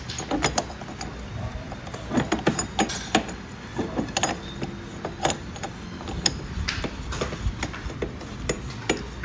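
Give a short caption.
Workshop tools being handled with scattered metal clicks and clinks.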